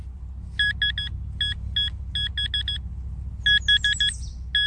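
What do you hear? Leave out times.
Metal detecting pinpointer probe beeping in short, same-pitched bursts of two to four beeps as it is pushed through a dug plug of soil, signalling a metal target close to its tip. A steady low rumble runs underneath.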